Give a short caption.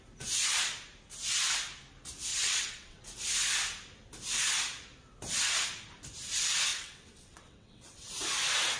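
Stiff-bristled long-handled brush scrubbing wet, soapy concrete paving stones in steady back-and-forth strokes.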